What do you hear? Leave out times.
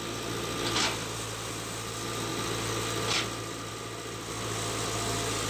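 Tata Hitachi EX70 hydraulic excavator's diesel engine running steadily, with a few sharp knocks from the working machine scattered through.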